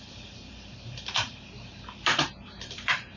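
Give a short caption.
Computer keyboard and mouse clicking: the Shift key and mouse buttons pressed in faint, irregular taps, about twenty in all, with pauses between.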